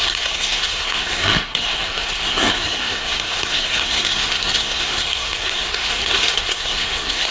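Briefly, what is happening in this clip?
Stick (MMA) arc welding with a Pocweld MMA 200 mini inverter, a 4 mm electrode at 200 A: a steady crackle and sizzle of the arc and spatter, broken by a few very short gaps. The inverter is holding the arc under this heavy continuous load without cutting out into thermal protection.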